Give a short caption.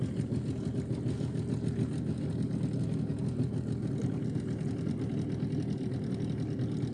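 A boat's outboard motor running steadily, a low even drone with no change in speed.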